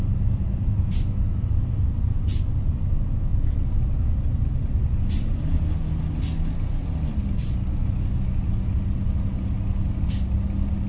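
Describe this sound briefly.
Inside a TCV Karat city bus under way: the engine gives a steady low drone.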